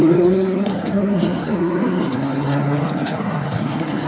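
Car engine running under way, heard from inside a moving car's cabin over road noise. Its note climbs gently and changes pitch a few times.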